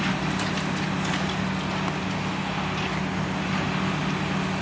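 Demolition excavator running steadily, its diesel engine a constant low hum under a dense noise of crunching and crackling rubble as the jaw attachment tears at a brick wall.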